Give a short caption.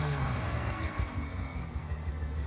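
Ski-Doo snowmobile engine with its revs rising and falling in quick, even waves.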